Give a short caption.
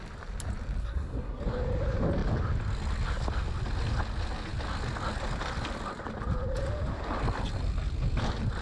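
Mountain bike descending a dirt trail at speed: wind rushing over the microphone and the rumble and rattle of tyres and frame over rough ground.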